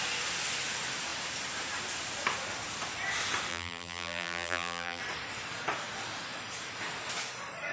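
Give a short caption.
A steady rushing hiss throughout, with a few scattered footstep taps on stairwell steps and faint voices.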